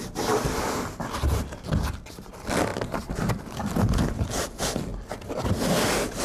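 Self-adhesive ice and water shield membrane crinkling and rustling as hands press and smooth it onto the roof decking and up the chimney face, with irregular crackles as the sheet is handled.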